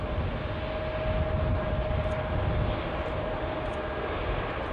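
Antonov An-225 Mriya's six turbofan engines running as the aircraft taxis and turns on the runway: a steady rush of engine noise with a steady mid-pitched whine through it.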